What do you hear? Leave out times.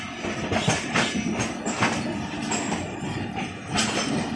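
Passenger train wheels clattering over rail joints and points, an irregular run of sharp clicks over a steady rumble, heard close from the open door of a moving coach.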